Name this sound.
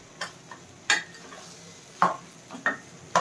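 stirring ladle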